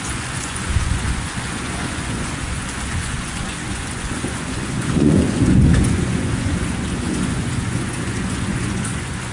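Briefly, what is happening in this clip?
Thunderstorm: steady rain falling.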